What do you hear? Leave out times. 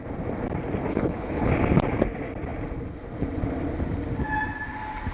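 Radon ZR Race 6.0 mountain bike rolling over wet, slushy pavement: continuous tyre rumble and wind on the microphone, with a few sharp rattling clicks.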